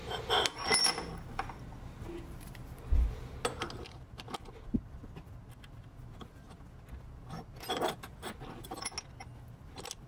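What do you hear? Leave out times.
Machined aluminium parts and screws clinking and scraping against each other and the wooden bench as they are handled and fitted together.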